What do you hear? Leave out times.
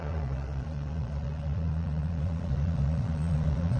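Approaching Norfolk Southern diesel freight train: a steady low locomotive rumble.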